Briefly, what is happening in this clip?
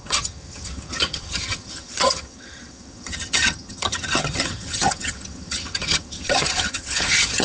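Dishes and cooking utensils being handled: irregular clicks, knocks and clatter, with a few sharper knocks.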